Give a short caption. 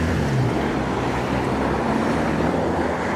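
Race convoy vehicles passing close on the road.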